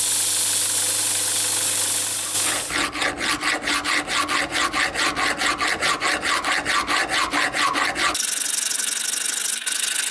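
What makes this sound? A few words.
file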